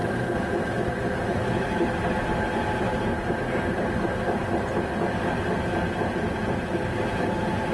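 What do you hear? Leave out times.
Tatra T6A5 tram running along street track, heard from inside.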